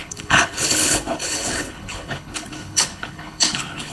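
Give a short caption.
A person eating with wet chewing and mouth sounds.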